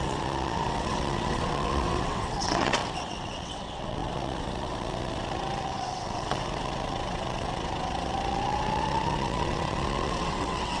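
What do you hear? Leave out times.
Go-kart engine heard from on board, its revs rising and falling again and again as the kart laps.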